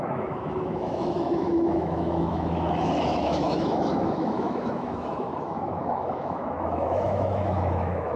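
Road traffic going by on a highway: tyre noise with the low hum of vehicle engines, which swells twice as heavier vehicles pass.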